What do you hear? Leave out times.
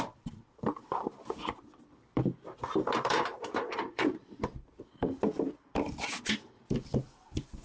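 Sealed Panini Immaculate Soccer hobby boxes being handled, slid and set down on a tabletop mat by hand: irregular knocks, thuds and scraping.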